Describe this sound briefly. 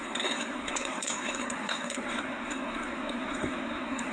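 White hard-top slime being kneaded and pressed by fingers, giving off irregular sharp clicks and pops.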